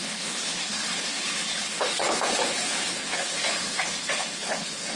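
Onions and mushrooms sizzling in oil in a frying pan, a steady hiss. From about two seconds in, a metal spoon stirring them clinks and scrapes against the pan, first in a quick cluster and then in single knocks.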